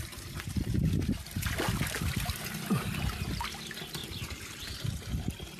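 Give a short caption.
Hand stirring and dabbling in shallow muddy water, with small splashes, drips and trickling.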